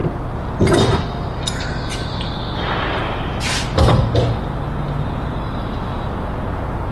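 Wooden frame and one-handed bar clamps knocking and clicking against a wooden workbench as the clamps are set and adjusted: a sharp knock about half a second in, another about three and a half seconds in, with lighter clicks between.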